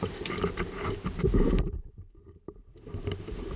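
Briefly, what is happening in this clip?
Underwater sound picked up through a camera's waterproof housing: a busy rushing and sloshing of water with many small clicks and knocks.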